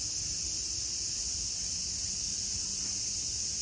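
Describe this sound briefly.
Insects droning steadily in a high, even hiss.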